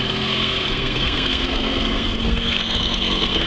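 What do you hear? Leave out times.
1986 EZ-GO golf cart's gas engine running as the cart is driven.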